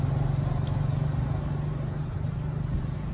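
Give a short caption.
A low, steady mechanical hum.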